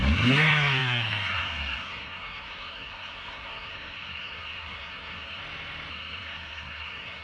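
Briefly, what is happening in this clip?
Honda Civic inline-four engine idling.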